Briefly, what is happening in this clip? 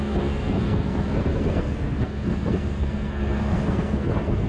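Outboard motor running steadily at cruising speed while the boat moves through light chop, with wind noise on the microphone, rushing water and irregular slaps of waves against the hull.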